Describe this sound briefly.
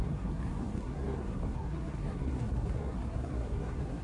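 BMW E36's engine running at steady moderate revs, heard from inside the cabin over road and wind noise.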